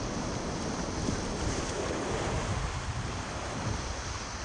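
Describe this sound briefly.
River rapids rushing and churning around a whitewater kayak, a steady wash of water noise that swells and eases, with wind buffeting the camera microphone.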